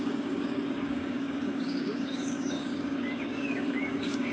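Steady low hum of an idling engine, unchanging throughout, with a few faint high chirps in the second half.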